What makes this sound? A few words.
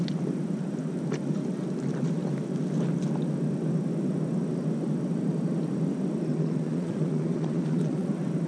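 bird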